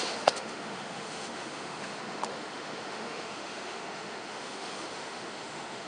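Steady outdoor background hiss with a few sharp clicks, the loudest about half a second in and a smaller one near two and a half seconds in.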